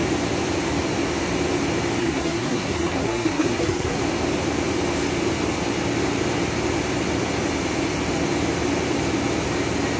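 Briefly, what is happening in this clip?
A steady drone of background noise that holds even throughout, with no distinct events.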